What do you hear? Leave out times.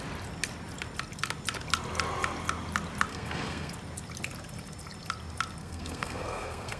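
A toothbrush stirring a thick mixture of dish soap and gasoline in a small plastic tray: a run of quick, irregular wet clicks as the mix is worked smooth and thick.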